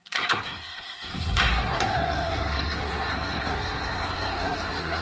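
School bus gasoline engine cranked briefly by the starter, catching about a second in with a surge and settling into a steady, smooth idle. A start after sitting for two days.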